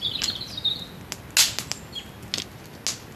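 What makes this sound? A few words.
forest ambience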